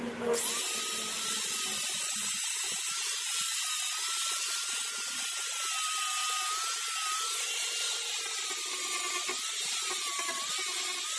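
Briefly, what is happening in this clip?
Corded angle grinder grinding along the fiberglass edge of a boat transom, its motor whine wavering in pitch as it bears on the work.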